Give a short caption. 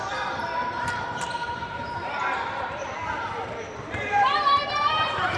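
Spectators shouting and cheering in an echoing gymnasium while a basketball is dribbled on the hardwood court.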